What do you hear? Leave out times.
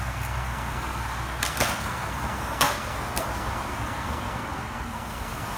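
Skateboard urethane wheels rolling on concrete.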